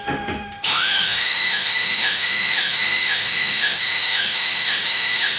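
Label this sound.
engine cranking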